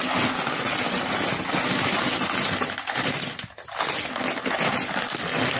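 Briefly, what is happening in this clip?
A plastic bag of flour crinkling and rustling steadily as it is shaken and emptied into a plastic canister.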